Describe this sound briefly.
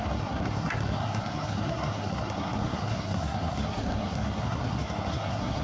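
Single-engine floatplane's piston engine and propeller running steadily at low taxi power on the water, a constant low drone.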